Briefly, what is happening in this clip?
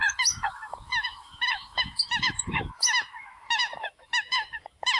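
Eurasian coots calling.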